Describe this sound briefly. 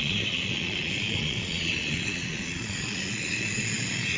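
Spray-painting rig running steadily on underground pipes: a constant hiss of the spray over a machine drone beneath it.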